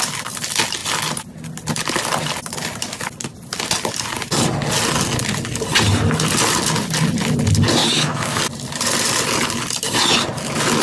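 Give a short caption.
Hands crushing and crumbling dyed chalk blocks into powder.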